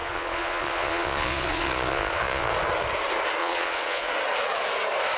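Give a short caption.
Delta Ray RC delta-wing plane's electric motor and propeller buzzing steadily as it flies overhead.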